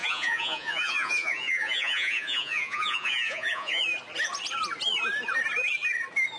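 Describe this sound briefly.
Several white-rumped shamas singing at once in a busy contest chorus. Their rapid whistles, chirps and harsh notes overlap without a break.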